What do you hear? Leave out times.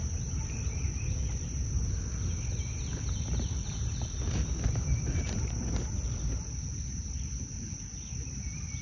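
Insects chirring steadily in a high, even pitch, with a faint fast pulsing above it.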